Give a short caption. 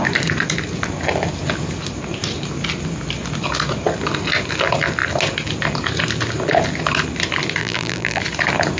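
Wet squelching and crackling of thick soap lather as bare hands rub and squeeze a bar of red Sehat soap over a basin of soapy water. Many short, irregular squishes and pops follow one another throughout.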